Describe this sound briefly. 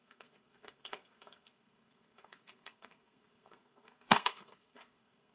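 Stiff plastic blister packaging clicking and crackling in the hands as lipsticks are pushed back into it: scattered small clicks.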